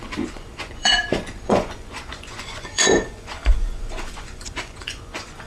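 Chopsticks and ceramic dishes clinking at a dining table: a few sharp clinks with a short ring, about a second in and again near three seconds, with faint small taps of tableware in between.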